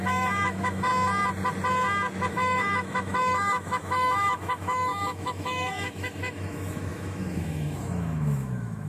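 Rice combine harvester running with a steady engine hum, over a repeating series of high, beeping tonal notes. The notes stop about six and a half seconds in, and the engine hum then falls in pitch near the end.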